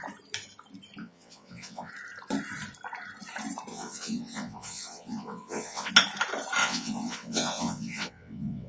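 Steel ladle clinking and scraping against a stainless-steel pot as semolina is stirred into hot jaggery syrup, in quick irregular strokes that come thickest in the second half.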